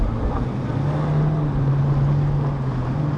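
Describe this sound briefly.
Flybridge motor yachts' inboard engines droning steadily as they run through rough inlet water, with waves and hull spray rushing and splashing. Wind buffets the microphone with a low rumble.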